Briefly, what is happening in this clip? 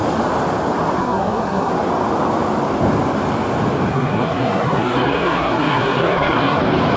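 Jet engines of airliners on final approach and landing.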